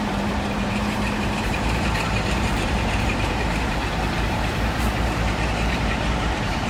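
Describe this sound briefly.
Class 56 diesel locomotive.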